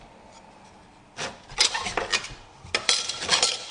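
Metal engine-mount shims and loose parts clinking and scraping as they are handled and sorted by hand; quiet for the first second or so, then a run of irregular clatter.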